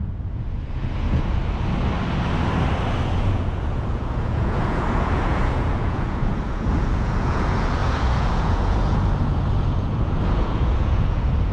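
Car driving on a road: steady road noise with a low rumble, swelling and easing a few times.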